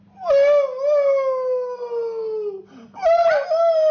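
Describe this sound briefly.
Dog howling.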